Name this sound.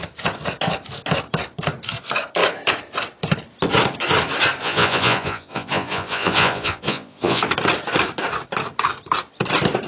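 screwdriver scraping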